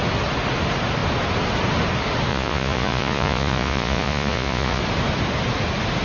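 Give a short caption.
Rushing muddy floodwater of a river in spate.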